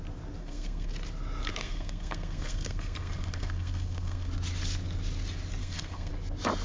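Sheets of paper and a photo being handled and shuffled, with a few short crisp rustles, over a steady low hum.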